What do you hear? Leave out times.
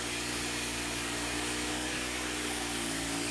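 Wood-Mizer LT35 band sawmill running steadily.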